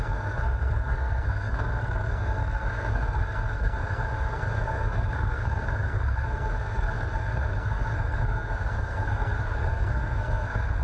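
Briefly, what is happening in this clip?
Motorcycle cruising at a steady speed, heard from a camera on the bike: heavy wind rumble on the microphone over a steady engine drone.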